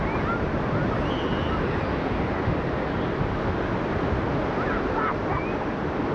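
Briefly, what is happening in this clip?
Sea surf washing steadily onto a beach, a continuous loud rush with no pauses.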